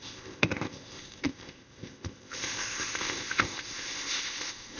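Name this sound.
hoe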